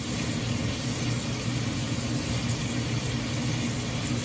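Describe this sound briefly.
Pork belly, liver and onions sizzling in a large aluminium pot on a gas burner: a steady frying hiss, with a steady low hum underneath.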